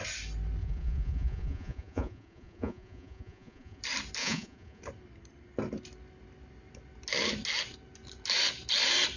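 Small electric screwdriver running in short bursts as it turns screws in the plastic shock tower brace of an RC car, with clicks from handling the parts in between. The bursts get longer and louder near the end.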